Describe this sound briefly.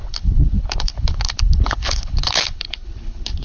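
Thin plastic water bottle being handled: its cap clicks as it is twisted open and the bottle crackles and crinkles in the hand.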